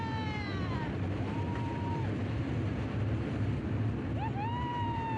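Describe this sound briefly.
Riders screaming on a moving roller coaster: several drawn-out, wavering screams.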